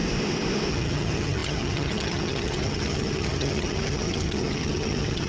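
Camp stove burner hissing steadily while food warms on it, with a few faint ticks. Wind buffets the microphone in low gusts about a second in and again near the end.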